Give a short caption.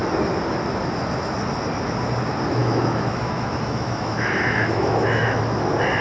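Insects chirring steadily and high-pitched.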